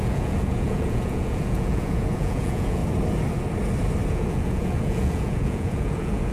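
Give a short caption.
Steady road noise inside a moving car: tyres running on a concrete road with engine hum, a low continuous rumble.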